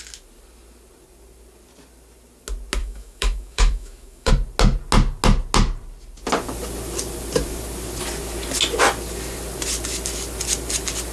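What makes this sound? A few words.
hammer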